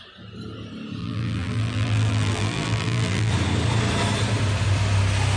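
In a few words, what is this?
vehicle engine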